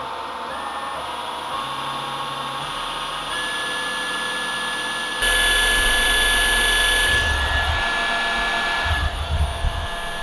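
AC servo motor used as a lathe spindle motor, running unloaded at about 1000 rpm with a steady whine made of several tones. It gets louder about five seconds in, and there are a few low bumps in the last few seconds.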